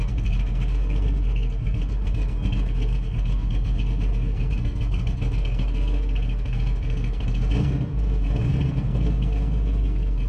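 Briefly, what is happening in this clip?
Built 1970 LT-1 350 small-block Chevy V8 with dual quads and a 280 cam, idling through 2½-inch exhaust and Flowmaster mufflers while warming up after a cold start.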